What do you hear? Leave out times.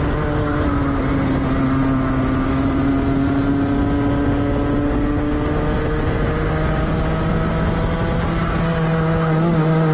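Rotax two-stroke kart engine heard onboard, running at steady high revs.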